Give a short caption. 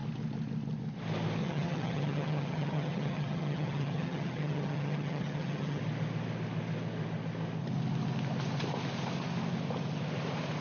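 Porsche Cayenne S's 3.6-litre twin-turbo V6 running at low revs as it crawls off-road over mud and stones, with tyre and water-splash noise and a few sharp knocks of stones. The sound changes abruptly a few times.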